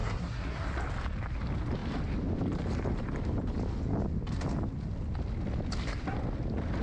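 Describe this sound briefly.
Wind buffeting the microphone and the continuous rumble of a Juliana Roubion mountain bike descending a dirt and gravel forest trail at speed, with frequent knocks and rattles from the tyres and bike over bumps and stones.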